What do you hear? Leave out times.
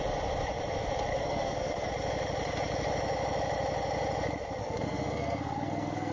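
Vehicle engine and road noise on a highway drive, steady and loud.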